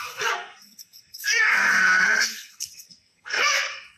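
A toddler's voice babbling: three separate vocal sounds, a short one at the start, a longer held one in the middle and a short one near the end.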